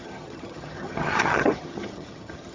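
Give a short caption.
Handling noises in an inflatable PVC boat: a run of light knocks.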